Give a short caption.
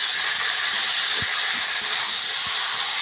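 Marinated duck meat sizzling in hot mustard oil in a wok while a spatula stirs it, the spatula now and then clicking and scraping against the pan.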